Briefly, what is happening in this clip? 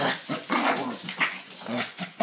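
Small dog play-growling in rapid, continuous short bursts while mouthing and play-biting a person's hand.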